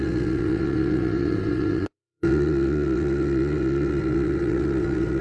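Quad bike (ATV) engine running at a steady speed while riding over sand, with a constant drone. The sound cuts out completely for a moment about two seconds in, then carries on unchanged.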